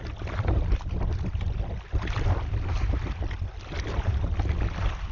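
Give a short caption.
Wind buffeting a GoPro microphone on a canoe, a heavy steady rumble, over repeated splashing and slapping of water along the hull as the paddler takes strokes on the right side against choppy waves.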